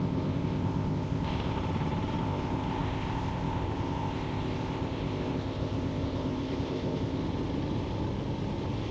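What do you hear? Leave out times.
Motor vehicle engine running steadily at an unchanging level, without pauses or changes in pitch.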